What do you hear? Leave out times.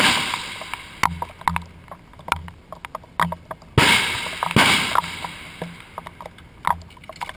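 Rifle shots on a shooting range.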